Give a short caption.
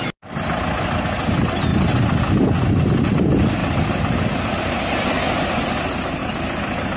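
A flock of gulls calling over a steady rush of surf, with wind gusting on the microphone.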